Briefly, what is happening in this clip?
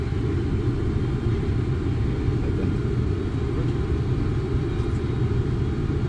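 Steady low rumble of a Boeing 747-400 in flight on approach, heard inside the cockpit: airflow and engine noise that stays even throughout, with two faint clicks.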